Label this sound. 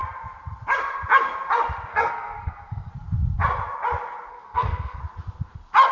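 dog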